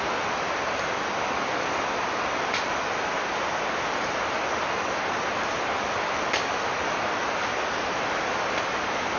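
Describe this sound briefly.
Steady rainforest ambience.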